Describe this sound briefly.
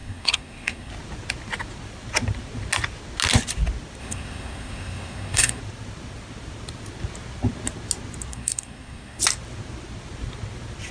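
Plastic and metal parts of a Xiaomi Redmi 9 smartphone clicking and tapping as they are handled and pressed together on a rubber repair mat during a screen replacement. Isolated sharp clicks come irregularly.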